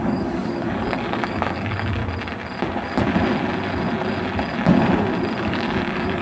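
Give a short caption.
Aerial firework shells bursting, heard from afar.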